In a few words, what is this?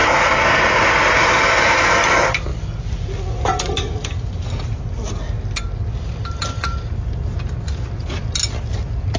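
air blow gun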